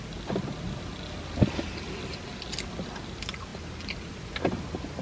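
A person chewing a soft bite of cheesecake, with faint mouth clicks and a single soft knock about one and a half seconds in, over a low steady hum.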